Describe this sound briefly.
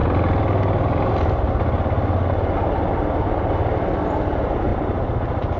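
Motorcycle engine running steadily as the bike rides slowly along a street.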